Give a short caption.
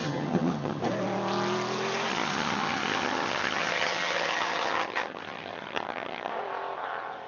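A 750 hp Ford V8 in a 1995 Roush Mustang GTS-1 Trans-Am race car, accelerating hard and changing gear so that its pitch climbs and drops several times.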